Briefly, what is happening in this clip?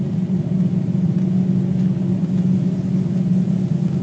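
A steady low hum with a few faint overtones, unchanging throughout.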